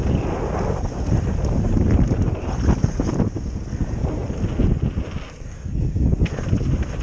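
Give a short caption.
Wind rushing over a helmet-mounted camera's microphone as a mountain bike descends a dirt trail at speed, with rumble and scattered knocks from the ride.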